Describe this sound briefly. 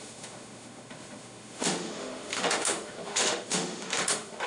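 A quick series of sharp knocks.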